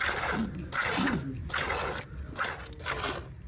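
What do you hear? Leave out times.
Cow being milked by hand.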